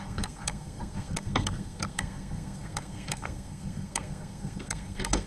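Irregular light clicks and taps of a stylus on a tablet screen as a word is handwritten, over a faint low steady hum.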